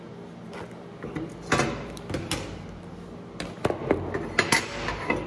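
A steel bar being handled and set down on a steel welding table: a string of sharp metal clinks and clanks starting about one and a half seconds in, thickest in the second half, over a low steady hum.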